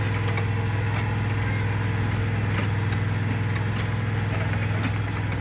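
Engine of a trackless park road train running with a steady low drone, heard from one of its towed carriages, with scattered light clicks.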